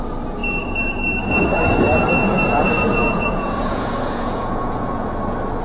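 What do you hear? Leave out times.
Metro train car running and coming to a stop at a station.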